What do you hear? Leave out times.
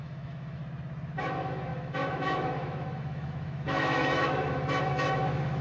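A freight train rolling past.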